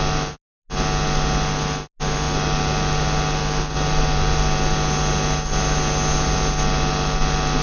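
Steady electrical mains hum with hiss, the noise floor of the recording chain, cut twice by brief dropouts to dead silence in the first two seconds or so.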